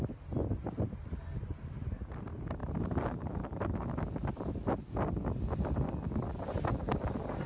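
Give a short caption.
Wind buffeting the microphone on the deck of a moving boat, mixed with the rush of water along the hull.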